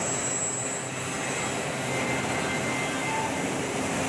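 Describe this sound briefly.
Plywood sanding machine running: steady, loud machine noise with a few sharp knocks.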